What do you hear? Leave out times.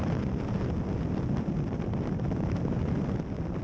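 Steady wind rush on the bike-mounted microphone over the running engine of a Kawasaki touring motorcycle cruising at road speed.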